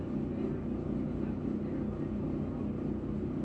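A steady low hum with no change throughout, background noise of the room.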